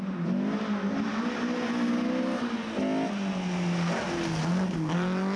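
Rally car engine revving hard as the car comes through a bend and passes close by. The pitch climbs, drops sharply about three seconds in as the driver lifts or changes gear, then climbs again as the car accelerates away.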